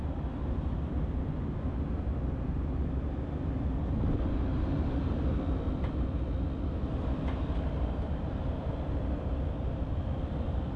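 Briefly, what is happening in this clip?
Steady low mechanical rumble of neighbouring packaged HVAC units running, with a faint hum through it and a few faint clicks as wire connectors are pulled from a controller board.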